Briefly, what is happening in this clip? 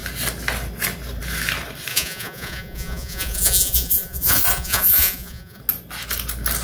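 Paper banknotes being handled, counted and slid into a clear plastic binder pouch.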